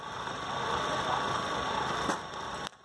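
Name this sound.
cricket bat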